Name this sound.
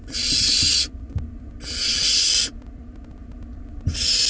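barn owl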